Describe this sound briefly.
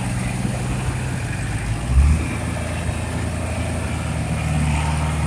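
Farm tractor's diesel engine running steadily as it drives a rotary tiller through a flooded rice paddy, puddling the mud.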